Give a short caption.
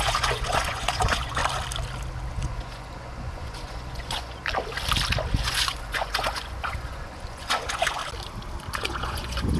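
Shallow river water splashing and sloshing as fish are washed by hand, in irregular bursts of splashes with short pauses between, over a low rumble.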